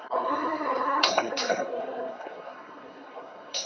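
Frog legs frying in canola oil in a cast iron skillet, a steady sizzle, with two sharp clicks around the middle of it. Another click near the end, as a hand presses the induction cooktop's control panel.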